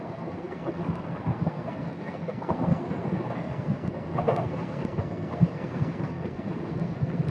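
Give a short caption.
Empty coal cars of a freight train rolling past, their wheels running on the rails in a steady rumble with scattered clicks and clanks.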